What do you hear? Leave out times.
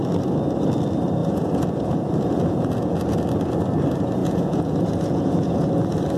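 Steady low rumble inside the cabin of an Airbus A320-232 taxiing, heard from a seat over the wing: its IAE V2500 engines running at low taxi thrust, with no spool-up.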